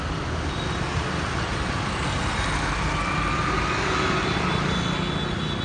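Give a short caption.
Road traffic passing close by.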